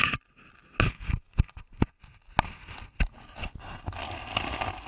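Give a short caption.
Water splashing around a camera at a lake's surface.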